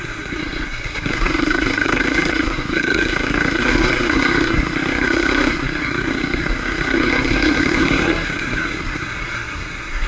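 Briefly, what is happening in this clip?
Kawasaki KLX250's single-cylinder four-stroke engine running under load while riding.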